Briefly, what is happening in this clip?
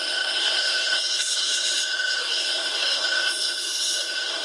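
Radial arm saw motor running a disc sander attachment, with a wooden door stop pressed against the spinning sanding disc: a steady motor whine under the hiss of abrasive rubbing on wood, which eases briefly a few times as the piece is shifted.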